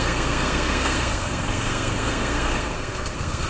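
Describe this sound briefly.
KTM 390's single-cylinder engine running steadily while the motorcycle is ridden, a continuous low rumble mixed with road and wind noise.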